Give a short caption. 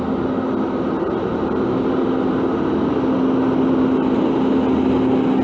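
Dennis Condor double-decker bus's diesel engine running as the bus approaches and passes close, with a steady whine over the engine rumble.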